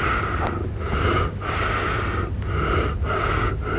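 A man's faint, wheezy breathing in short breaths.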